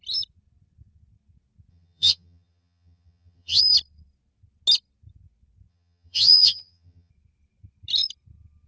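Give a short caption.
Buff-banded rail (burung sintar) calling.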